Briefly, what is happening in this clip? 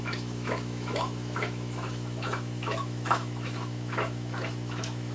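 Aquarium air bubbler feeding a hang-on breeder box's airlift tube.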